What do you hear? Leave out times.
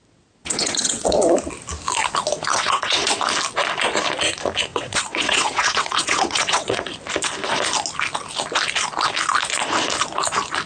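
Close-miked chewing of a firm, smooth dessert made from milk and chocolate.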